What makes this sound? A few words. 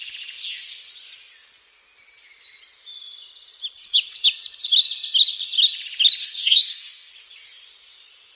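bird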